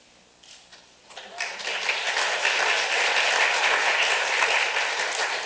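Audience applauding, starting about one and a half seconds in and fading near the end.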